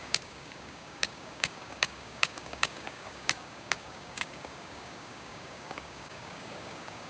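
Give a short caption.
Firewood being split into kindling.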